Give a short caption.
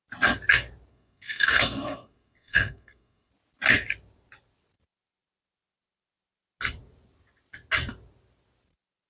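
Chef's knife cutting into and prying the thick, bark-like skin off a yuca (cassava) root: a series of short cutting and peeling sounds at irregular intervals.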